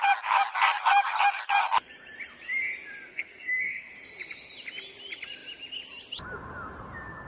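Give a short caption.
A flock of flamingos honking.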